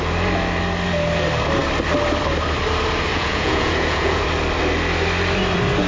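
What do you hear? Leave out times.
Single-cylinder adventure motorcycle engine running steadily at moderate revs while riding a dirt trail.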